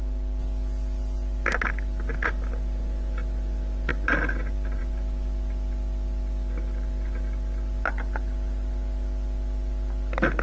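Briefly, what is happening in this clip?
Perpetuum-Ebner 66 automatic record changer cycling on a valve console set, over a steady low hum: a few sharp mechanical clicks, a quick ticking rattle as the arm swings across.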